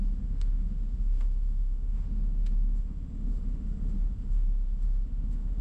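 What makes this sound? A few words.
rumble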